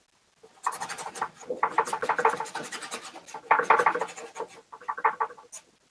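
Paintbrush scrubbing oil paint onto a stretched canvas in quick, short strokes: a soft, dry scratching that starts about half a second in.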